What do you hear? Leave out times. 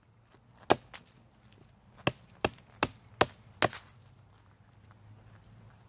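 Hatchet chopping into the side of an old, long-dead pine log, testing its resin-soaked fatwood: sharp strikes in irregular bursts.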